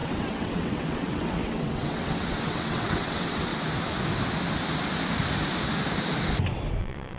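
Steady rushing hiss of a waterfall and stream. About one and a half seconds in it grows louder and brighter, then cuts off abruptly near the end.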